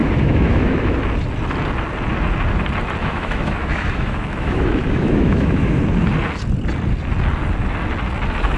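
Wind buffeting the microphone of a mountain biker's action camera, mixed with the bike's tyres rolling over a dirt singletrack: a steady, loud noise heaviest in the low end.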